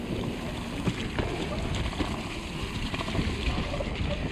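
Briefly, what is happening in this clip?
Mountain bike riding down a muddy woodland trail: knobbly tyres squelching and splashing through wet mud while the bike rattles and knocks over roots and ruts.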